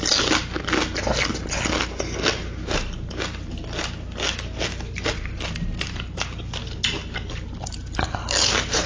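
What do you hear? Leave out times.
Crunching and chewing of pani puri with raw green chillies: crisp puri shells cracking between the teeth.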